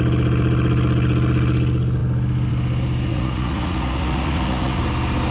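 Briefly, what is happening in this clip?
Cabin cruiser's inboard engine idling steadily on its first start-up.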